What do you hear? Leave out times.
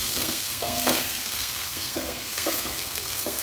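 Oil sizzling in a stainless steel kadhai as fried baby potatoes and small onions are stirred with a wooden spatula to mix in dry spices. Scraping of the spatula runs over a steady hiss, with a few sharp knocks of wood on the steel pan.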